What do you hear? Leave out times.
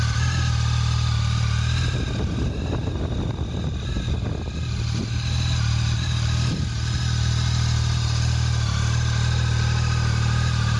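Yamaha Tracer 900 GT's three-cylinder engine, fitted with an Akrapovic exhaust, idling steadily with a low, even note; the revs stay constant throughout.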